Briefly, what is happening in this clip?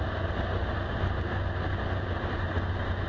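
Cessna 172's piston engine and propeller running steadily, heard inside the cabin as a strong low drone with a rush of air over it, on final approach to landing.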